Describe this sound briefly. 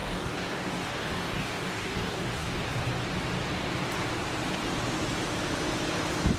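Heavy monsoon storm: a dense, steady hiss of rain pouring onto paving and foliage, with strong wind through the trees.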